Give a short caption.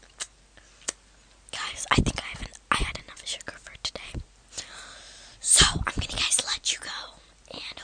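A girl whispering close to the microphone in short, breathy phrases with pauses between them.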